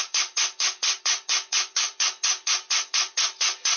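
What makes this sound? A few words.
hammer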